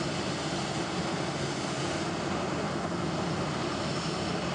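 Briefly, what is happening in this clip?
Boeing 737-700 jet engines (CFM56-7B turbofans) running steadily at taxi power as the airliner taxis past.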